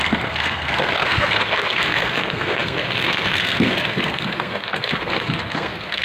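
Crackling rustle with many small scattered clicks, from a hand-held phone being carried and handled while walking, fading near the end.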